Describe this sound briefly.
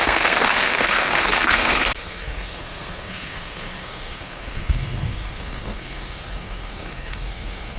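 Water running steadily.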